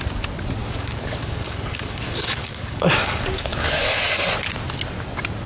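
Yellow plastic string being wound and pulled tight around a bamboo stake and crossbar by hand: light clicks and rustling, a sharp snap about two and a half seconds in, and a longer rustle of the string being drawn tight a second later.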